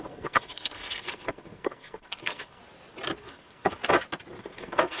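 Protective paper backing being picked loose and peeled off an acrylic template holder: faint scratching and crackling in short, irregular bursts.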